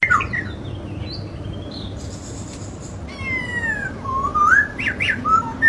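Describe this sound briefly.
Black-throated laughingthrushes singing.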